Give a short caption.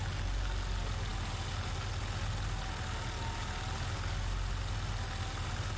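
1972 International Scout engine on Hamilton throttle-body fuel injection idling steadily at about 600 RPM, held by the idle screw alone with the idle air control valve unplugged.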